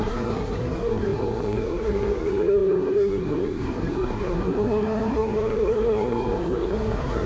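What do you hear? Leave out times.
Sport bike's inline-four engine running hard at road speed, with wind rushing over the bike-mounted microphone.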